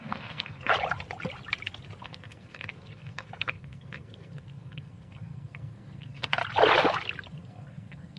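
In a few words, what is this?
water splashing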